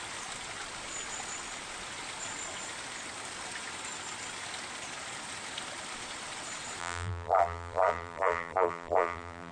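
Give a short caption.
Steady rush of a mountain stream with small birds chirping faintly.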